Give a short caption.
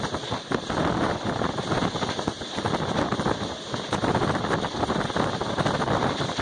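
Passenger train running at high speed, heard from on board: a steady, loud rush of wheel-on-rail noise and wind.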